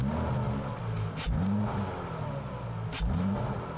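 Car engine revved in about three short blips, its pitch rising and falling each time, with sharp cracks between the blips.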